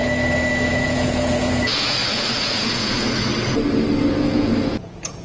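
Walter Helitronic Vision 400L CNC tool grinder grinding a compression router bit under a flood of coolant: a steady hiss of coolant spray over the machine's running hum, with faint steady tones. The sound changes abruptly twice and drops to a softer hiss about four and a half seconds in.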